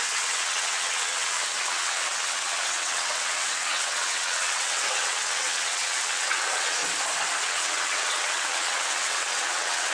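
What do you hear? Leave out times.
Water dripping and trickling into pooled water, a steady rain-like hiss.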